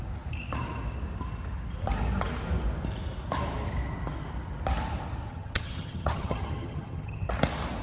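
Badminton rackets striking a shuttlecock in a large echoing hall, a sharp hit about every second and a half, with short squeaks of shoes on the wooden court floor.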